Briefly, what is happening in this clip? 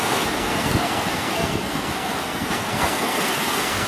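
Sea waves surging and splashing against a rocky cliff base, a steady wash of surf. Wind buffets the microphone with irregular low thumps.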